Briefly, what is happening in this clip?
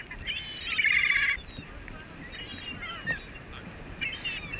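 A flock of gulls calling as they crowd in on scattered food.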